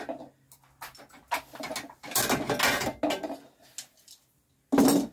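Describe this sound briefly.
Steel lifting chains of an engine hoist clinking and rattling in irregular bursts as they are handled, with one sharp metallic clank late on.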